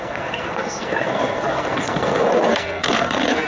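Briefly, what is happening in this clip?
Skateboard wheels rolling over stone paving, growing louder.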